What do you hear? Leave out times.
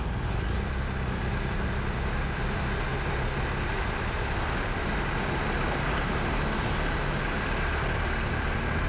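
Steady rumbling road noise of a moving vehicle.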